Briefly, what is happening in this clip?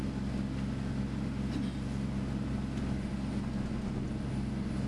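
Busscar El Buss 340 coach on a Mercedes-Benz O-500M chassis, heard from inside while driving: a steady engine drone mixed with road noise.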